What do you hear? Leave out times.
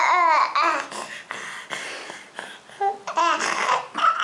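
Young baby cooing and babbling, a string of high, rising-and-falling vocal sounds in short bursts with brief pauses between them.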